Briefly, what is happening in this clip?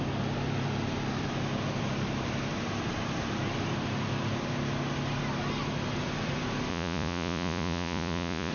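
Motor boat engine running steadily at speed, with water rushing and splashing along the hull.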